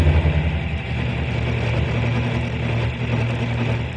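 Milling machine's end mill cutting a slot in steel plate: a steady low drone of the spindle and cut, a little louder in the first second. The cut vibrates, a vibration the machinist cannot yet trace and suspects may come from the heavy machine standing on casters or from the plate's unparallel sides in the vise.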